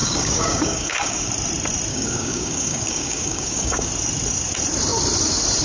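A steady, high-pitched chorus of insects in summer woodland beside a pond. Two sharp clicks stand out, about a second in and again about four and a half seconds in.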